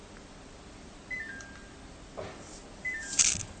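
Air conditioner beeping a short falling three-note chime twice, about a second in and again near three seconds in, as it is switched off by remote. A brief rustle near the end is the loudest sound.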